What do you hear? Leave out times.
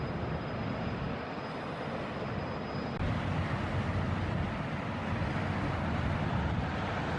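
Steady outdoor rumble and rushing noise of wind and water at the waterside.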